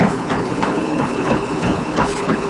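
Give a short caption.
A home electric treadmill speeding up: its motor whine climbs slowly in pitch.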